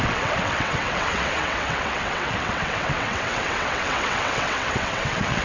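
Small waves washing steadily onto a sandy beach, with a low rumble of wind on the microphone.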